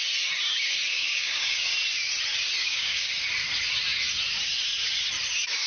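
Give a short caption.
A roosting colony of fruit bats (flying foxes) squabbling, many high squeals and shrieks blending into a continuous din.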